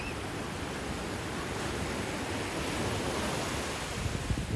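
Ocean surf washing in and breaking at the shoreline, a steady rush of waves. A voice starts to rise just at the end.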